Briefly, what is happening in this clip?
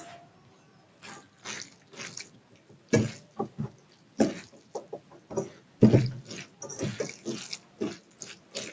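Eating rice and dal by hand from a steel plate: fingers mixing the rice, and chewing, in irregular bursts with many short clicks and knocks.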